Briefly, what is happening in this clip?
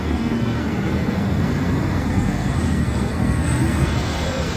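Steady city road traffic noise: passing cars, buses and autorickshaws.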